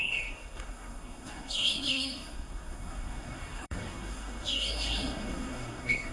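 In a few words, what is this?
bird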